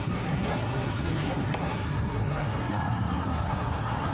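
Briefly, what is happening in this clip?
Steady rumble of a passenger train coach running over the tracks, heard from inside the coach by an open window, with passenger voices underneath.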